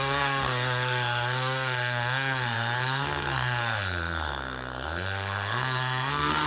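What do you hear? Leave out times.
McCulloch Pro Mac 700 two-stroke chainsaw cutting into a log: the engine runs at high revs for most of the time, its pitch sagging and recovering as the chain bites into the wood.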